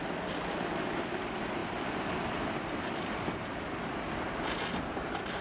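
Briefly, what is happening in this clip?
Opicina tramcar running steadily along its cable-assisted section, steel wheels rumbling on the rails.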